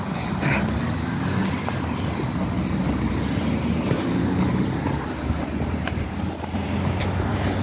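A motor vehicle's engine running as a low rumble, settling into a steady low hum near the end.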